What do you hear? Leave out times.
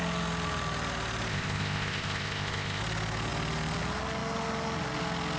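Carlton SP6016TRX tracked stump grinder running under load as its cutter wheel grinds a stump: a steady engine note that dips and recovers slightly a few times over a constant grinding noise.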